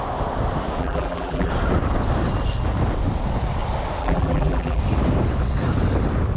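Wind buffeting the microphone in a steady rumble, with choppy bay water washing against the rocks.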